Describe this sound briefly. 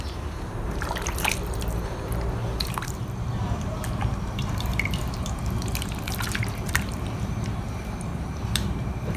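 Tom yam soup being ladled from a steel pot into a glass dish: liquid dripping and splashing off a wooden ladle, with scattered light clicks, over a low steady hum.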